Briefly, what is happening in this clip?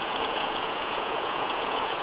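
Märklin model trains running on the layout's track: a steady, even whir of their small electric motors and wheels on the rails.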